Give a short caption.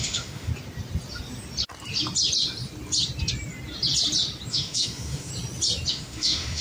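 Small birds chirping: many short, high chirps with a few falling notes, over a faint low rumble.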